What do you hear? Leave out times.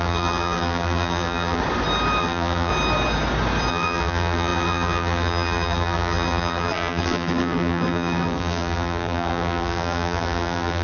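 Heavy diesel truck moving slowly, its engine running low and steady.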